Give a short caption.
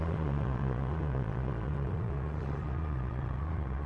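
TVS Ronin's single-cylinder engine and exhaust on the move. It pulls hard as the bike accelerates.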